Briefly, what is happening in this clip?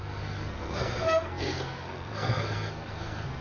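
A fat-bike rider breathing hard in rhythmic rushes while riding, over a steady low rumble.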